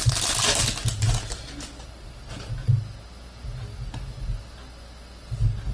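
Foil wrapper of a football trading-card pack crinkling as it is handled and opened, densest in the first second and a half. After that come a few light clicks and taps as the cards are handled.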